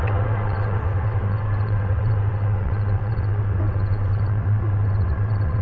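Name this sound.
train horn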